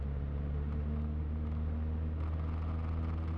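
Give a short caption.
Cessna 152's four-cylinder Lycoming engine heard from inside the cockpit.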